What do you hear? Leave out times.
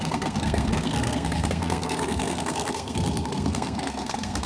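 Chevrolet Nova drag car's engine running loud and uneven, revs rising and falling.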